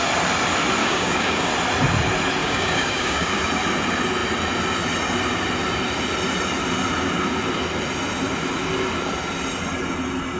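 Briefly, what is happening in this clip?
A long intermodal freight train of container and trailer wagons rolls past with clattering wheels and a steady high-pitched wheel squeal.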